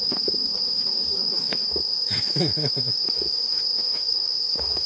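Steady, high chorus of night-calling insects, one unbroken trill, with a few soft footstep taps on the path.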